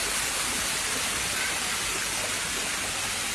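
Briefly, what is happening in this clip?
Steady rush of falling water, an even hiss with no breaks.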